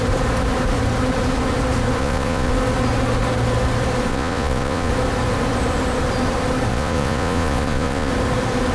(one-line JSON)
{"title": "Ruše, Slovenija - flies", "date": "2012-07-08 15:00:00", "description": "flies in the woods", "latitude": "46.50", "longitude": "15.44", "altitude": "1020", "timezone": "Europe/Ljubljana"}